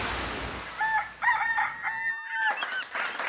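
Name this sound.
rooster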